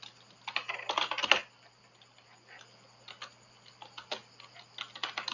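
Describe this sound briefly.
Typing on a computer keyboard.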